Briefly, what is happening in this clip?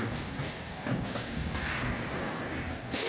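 Rotary ice-cup sealing machine running.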